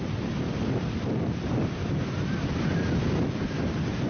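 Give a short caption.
Gusty wind buffeting the microphone over the steady wash of choppy sea waves.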